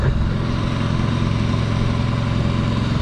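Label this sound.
boat engine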